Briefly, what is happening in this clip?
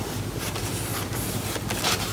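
Light handling noises of a plastic laser-printer toner cartridge being worked by hand: scattered soft clicks and knocks, with bouts of rubbing and rustling.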